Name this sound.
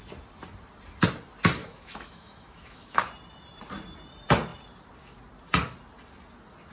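basketball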